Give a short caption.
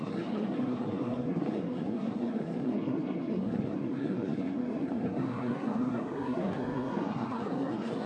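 V8 engines of NASCAR Cup Series stock cars running at a steady, moderate pace, giving a continuous drone whose pitch drifts slowly up and down with no hard revving.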